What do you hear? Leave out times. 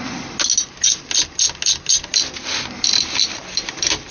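A small screwdriver unscrews the heatsink and fan screws on a laptop motherboard.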